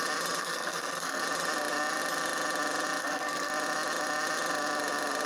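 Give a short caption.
Picco .28 nitro glow engine running.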